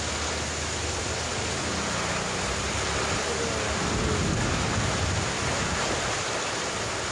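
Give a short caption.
Heavy rain pouring down steadily onto the street and roofs, with swells of low rumbling a few times.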